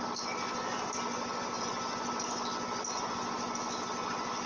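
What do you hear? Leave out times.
Electrolux Turbo Economia 15 kg (LTD15) top-load washing machine in its spin cycle: steady hum of the motor and the fast-spinning basket, with a few brief clicks.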